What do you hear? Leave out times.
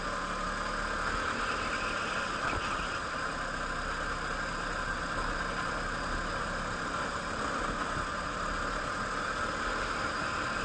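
Go-kart engine running hard through a lap, heard from on board the kart, its pitch drifting up and down a little with the corners.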